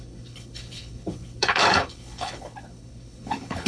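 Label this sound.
cordless drill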